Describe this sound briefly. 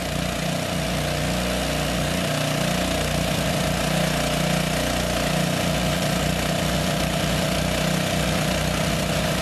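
Small engine-driven water pumps running steadily, with the hiss of their discharge jets spraying onto gravel. The sound shifts abruptly a few times, at cuts between shots.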